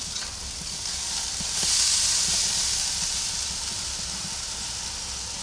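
Beef flank steaks sizzling on the hot grate of a charcoal kamado grill: a steady hiss that swells about one and a half seconds in, as one steak is lifted with tongs.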